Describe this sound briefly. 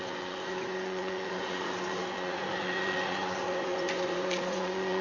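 Upright vacuum cleaner running on carpet: a steady motor hum over a rushing hiss, slowly growing louder.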